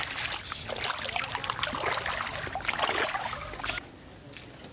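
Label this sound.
water splashing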